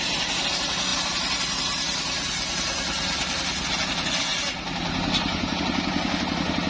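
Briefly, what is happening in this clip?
Homemade circular saw bench running steadily, its large blade ripping a wooden board lengthwise, with the steady drone of the machine that drives it.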